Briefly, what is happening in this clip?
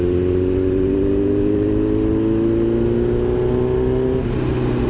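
Kawasaki Z900's inline-four engine running under way.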